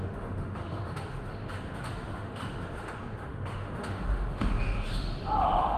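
Table tennis ball ticking off the table and paddles: sharp clicks about once a second, then coming faster as a rally gets going near the end, over the murmur of voices in a large hall.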